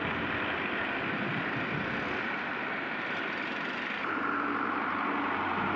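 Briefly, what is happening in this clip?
Diesel farm tractors running as they pull trolleys loaded with sugarcane past close by, a loud, steady engine noise throughout.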